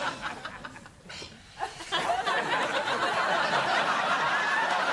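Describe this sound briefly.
Many people laughing together, a studio audience with the actor laughing among them.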